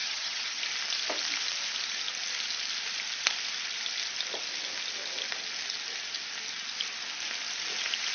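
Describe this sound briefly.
Chopped onions frying in oil in a non-stick pan, sizzling with scattered crackles as a spatula stirs them.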